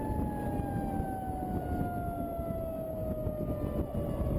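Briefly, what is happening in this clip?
Fire truck siren wailing.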